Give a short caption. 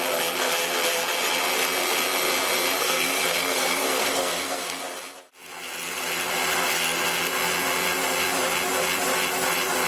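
Hydraulic magnetic drill running a water-cooled annular cutter through steel plate: a steady machine whir with metal-cutting noise.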